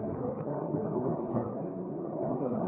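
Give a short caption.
Large explosion heard from afar.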